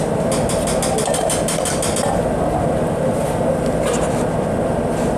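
Steady hum of commercial-kitchen air conditioning and refrigeration. A cluster of light clicks and taps about one and a half seconds in, and another a little later, come from handling raw beef and bamboo skewers on steel sheet pans.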